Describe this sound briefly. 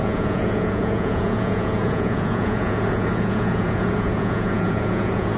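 John Deere T670i combine harvester running steadily while cutting wheat: a constant low engine hum with a high whine that comes and goes.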